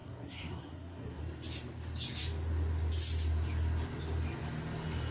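Mouth noises of someone eating: about four short, wet smacking or sucking sounds over a steady low hum.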